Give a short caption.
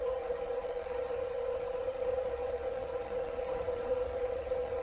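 Milling machine running with a steady whine. A few light metal clicks come from parts and tools being handled.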